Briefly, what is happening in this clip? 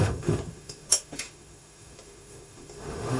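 GT2 rubber timing belt being fed by hand around a pulley and through the printer frame.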